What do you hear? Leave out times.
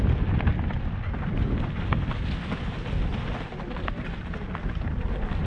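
Mountain bike ridden over a forest trail, heard from a helmet-mounted action camera: wind buffeting the microphone over tyre noise on dirt and gravel, with constant small knocks and rattles from the bike over bumps.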